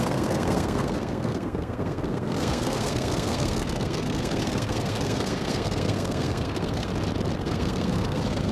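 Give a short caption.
Tiger sports car at speed.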